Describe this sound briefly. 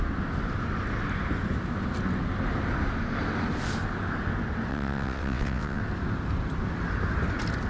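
Steady wind rumbling on the microphone over open water.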